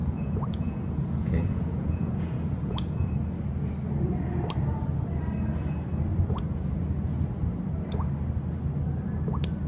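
Relays on a four-channel wireless relay board clicking as channels are switched from a phone app: six sharp single clicks, spaced about one and a half to two seconds apart, over a low steady hum.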